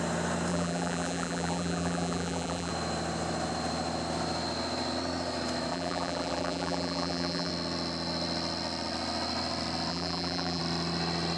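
Military 6x6 tanker truck's engine running steadily as the truck moves slowly across the field, with a steady high whine running alongside it.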